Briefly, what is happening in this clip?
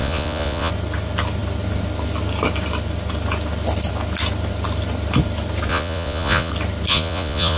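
A person chewing and biting grilled lamb chops off the bone, with irregular sharp crunches and mouth clicks, over a steady low hum.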